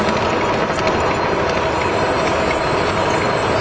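Gear hobbing machine running, its hob cutting the teeth of a gear: a loud, steady machine noise with a couple of held tones.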